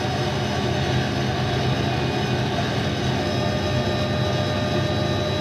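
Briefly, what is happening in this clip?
Cabin noise of a Hughes 500 helicopter in flight: the steady whine of its turboshaft engine over a deep rotor drone.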